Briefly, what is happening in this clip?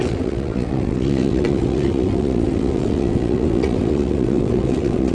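Running noise of a Taiwan Railway EMU800 electric train heard from inside the carriage.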